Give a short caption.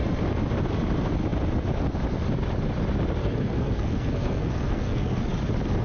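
Heavy wind rush on the microphone of a moving motorcycle, over the BMW S1000XR's inline-four engine.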